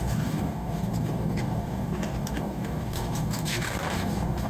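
A picture book's page being turned by hand: light paper clicks and rustles, then a short swish of the page about four seconds in, over a faint steady hum.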